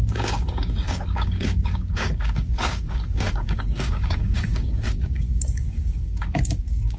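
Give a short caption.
Close-up biting and chewing of crispy fried chicken: crunches come in bursts, with short pauses between bites.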